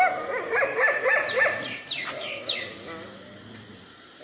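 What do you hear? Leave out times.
Stray dogs barking in rapid, overlapping flurries.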